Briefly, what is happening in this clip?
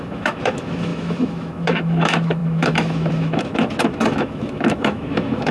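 Half-inch ratcheting wrench clicking in quick runs with short pauses as a toilet's mounting nut is snugged down onto its floor-flange bolt.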